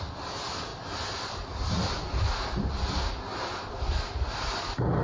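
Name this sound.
sanding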